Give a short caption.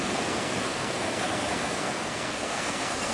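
Ocean surf breaking and washing up the shore.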